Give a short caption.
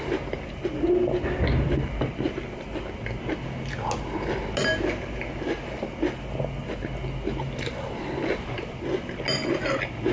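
Metal spoon clinking and scraping irregularly against a ceramic cereal bowl, with crunchy chewing of cereal between spoonfuls.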